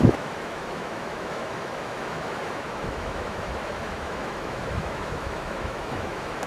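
Steady rush of flowing river water, an even hiss without change. In the first half-second there is a brief low thump of the camera being handled.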